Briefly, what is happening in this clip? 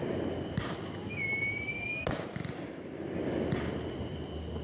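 Aerial fireworks shells bursting.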